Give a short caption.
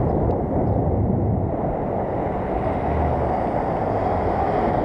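Wind buffeting the microphone of a camera on a moving bicycle, mixed with street traffic.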